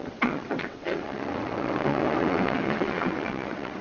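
Early open automobile's engine running with a rattling, clattering chug, a few sharp pops in the first second, then a steady run that eases off near the end.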